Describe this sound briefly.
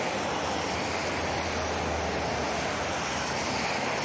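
Steady wind noise on the microphone over the distant rumble of trains running on the line.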